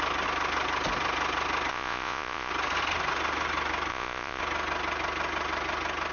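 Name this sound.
tractor engine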